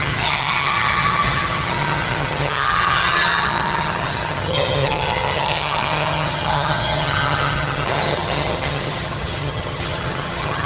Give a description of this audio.
In the underground passage, the railway tracks, Zoom H4n XY+Rode NT4